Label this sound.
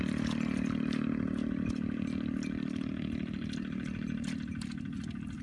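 engine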